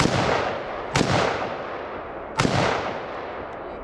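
AR-15 rifle fired three times, the second about a second after the first and the third about a second and a half later, each sharp report trailing off in a long echo.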